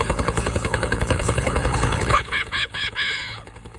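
Bell UH-1 Huey-type helicopter passing low overhead, its two-bladed main rotor beating rapidly. About two and a half seconds in there is a short burst of high-pitched laughter or shrieking, and near the end the rotor sound drops away to a fainter beat.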